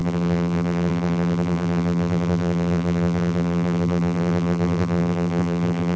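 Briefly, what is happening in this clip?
A kitchen appliance's fan motor running with a steady hum and a low drone.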